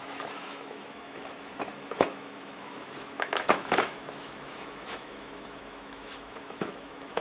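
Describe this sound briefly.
Irregular clicks and taps from a small plastic flip mobile phone being handled.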